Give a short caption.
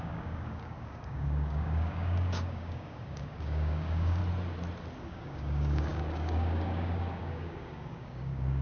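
Empty intermodal well cars of a freight train rolling past close by.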